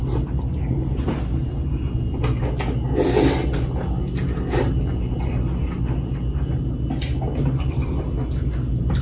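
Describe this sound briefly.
Noodle soup being eaten: several short slurps of noodles and broth with some chewing.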